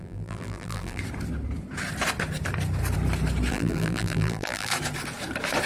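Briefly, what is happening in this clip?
Paper wrapper of a packet of slate pencils rustling and tearing as it is opened by hand.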